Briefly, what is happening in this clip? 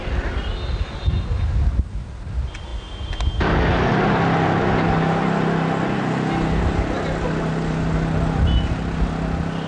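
Outdoor road traffic: vehicle engines running and passing, with indistinct voices mixed in. The sound changes abruptly several times.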